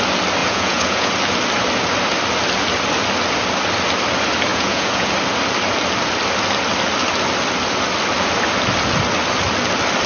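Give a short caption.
Steady rain falling, an even hiss that never lets up.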